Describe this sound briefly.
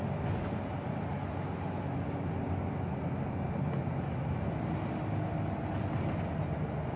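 Scania Wright Solar single-deck bus heard from inside the passenger saloon while under way: a steady diesel engine drone with road and tyre noise.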